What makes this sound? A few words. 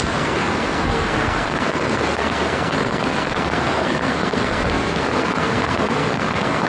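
rain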